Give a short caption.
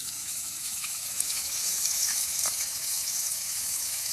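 Whole crucian carp frying in oil in a cast-iron pan: a steady sizzle with scattered small pops.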